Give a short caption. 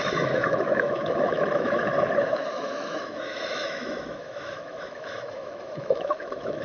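Underwater sound of a scuba diver breathing through a regulator.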